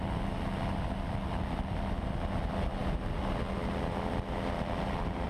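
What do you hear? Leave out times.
Air rushing over a Bautek Skycruiser microlight trike as it glides with its engine shut off.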